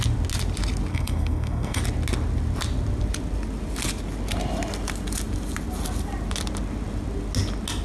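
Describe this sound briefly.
Irregular small plastic clicks and taps as tiny wheels are pushed and fitted onto a miniature plastic toy shopping cart.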